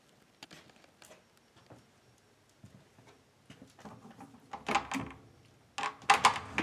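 A door being opened: light clicks of its latch and handle, then louder rustling and knocking bumps about four and a half seconds in and again near the end.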